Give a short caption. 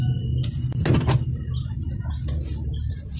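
Metal clinks and knocks from removing the valve cover of an Isuzu 4HG1 diesel engine.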